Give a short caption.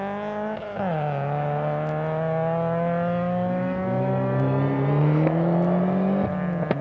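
Vauxhall Astra GSi Group N rally car's four-cylinder engine driven hard, its note climbing repeatedly under acceleration and dropping sharply at each gear change and lift for a corner.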